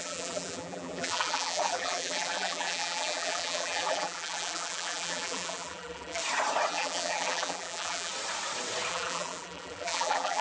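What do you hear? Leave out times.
Longevity ForceCut 42i air plasma cutter cutting 16-gauge steel sheet at 20 amps on a CNC table: a loud, steady hiss of the plasma arc and air jet.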